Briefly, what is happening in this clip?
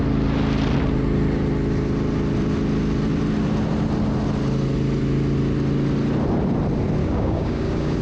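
Yamaha Tenere 700's parallel-twin engine running at steady cruising revs, with wind noise on the microphone.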